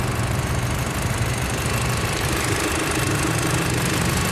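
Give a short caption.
Volkswagen turbocharged FSI four-cylinder engine idling steadily, heard close up with the bonnet open, with a faint steady high whine over it.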